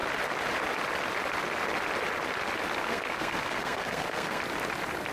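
Large crowd applauding, a dense steady clapping that fades away near the end.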